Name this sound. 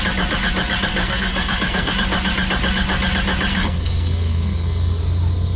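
car starter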